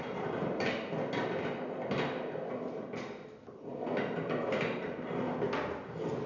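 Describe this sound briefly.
Hand-cranked Star metal meat grinder crushing raw carrots: a continuous grinding crunch with irregular sharp clicks and knocks as the crank turns.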